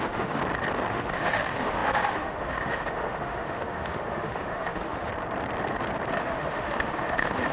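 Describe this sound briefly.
Trek 4900 mountain bike rolling fast down a gravel road: a steady rumble of knobby tyres on loose gravel, with scattered clicks and rattles from the bike and stones.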